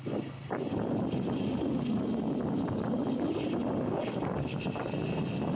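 Honda motorcycle engine running on the move. From about half a second in, heavy wind buffeting on the microphone covers most of it.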